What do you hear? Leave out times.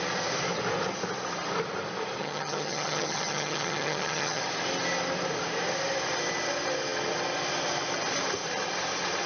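CAT 330F excavator working under load with its drum attachment grinding concrete foundations: a dense, rasping grind over the engine with a wavering tone.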